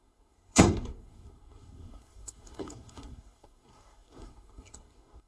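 Mini excavator cab door slammed shut about half a second in, followed by smaller knocks and clunks from inside the cab.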